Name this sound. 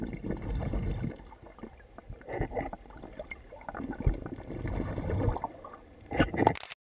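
water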